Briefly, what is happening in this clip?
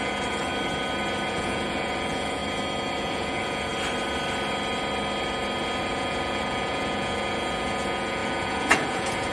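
Hydraulic power unit of a wiper rag baler running with a steady hum.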